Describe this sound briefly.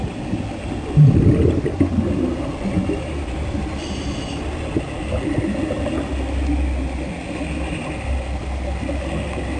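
Scuba regulator exhaust bubbles gurgling past the camera in bursts.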